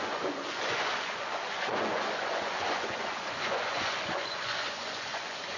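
Water splashing and sloshing as a polar bear wades and paws at a floating roly-poly toy in the shallows of her pool, with one sharp knock about one and a half seconds in.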